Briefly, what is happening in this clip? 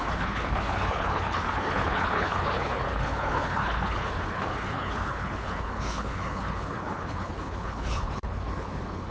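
A steady low rumble of background noise.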